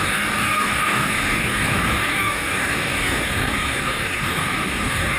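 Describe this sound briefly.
Ski-Doo snowmobile engine running steadily at speed, heard from the rider's seat.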